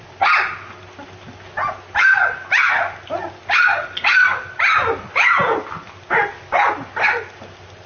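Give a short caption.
Siberian husky puppy barking: a string of about a dozen short, high barks, each falling in pitch.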